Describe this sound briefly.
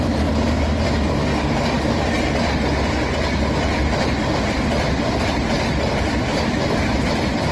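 Passenger train coaches rolling over a concrete viaduct: a steady rumble with clickety-clack of wheels on rail joints.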